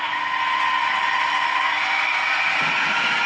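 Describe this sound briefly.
Piko Hobby H0 model locomotive running on the layout track.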